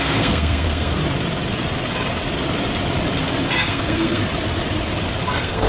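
Metal lathe running, then cutting out about half a second in, leaving a quieter steady background with a few faint ticks. Near the end the lathe starts up again with a steady hum.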